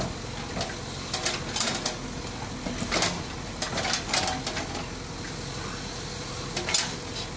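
JCB 3DX backhoe loader digging: its diesel engine runs steadily while the backhoe bucket scrapes and clanks through loose soil, with several sharp metallic knocks, the loudest about three seconds in and near the end.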